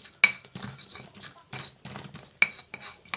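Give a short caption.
Stone pestle pounding and grinding spices in a cobek mortar.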